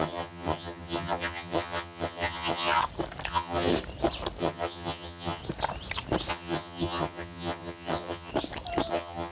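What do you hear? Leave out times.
Close-miked chewing and biting of boiled pig intestines.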